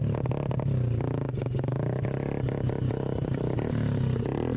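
A motor vehicle's engine running loudly close by, with rattling and clattering knocks. Near the end its pitch dips and then climbs again as the revs change.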